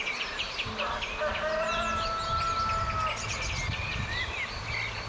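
Small birds chirping and twittering throughout, with a rooster crowing once in one long, steady call from about one and a half seconds in.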